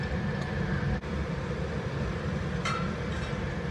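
Steady low rumble of a gas burner under a steel wok, with a single ringing metal clink against the pan about three seconds in. The rumble breaks off for an instant just over a second in.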